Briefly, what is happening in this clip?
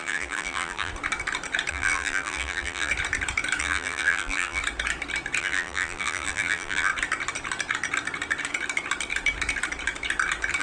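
A spoon stirring water in a drinking glass, quick continuous scraping and ticking against the glass, dissolving soap shavings in Betadine-tinted water. A thin steady high tone runs underneath.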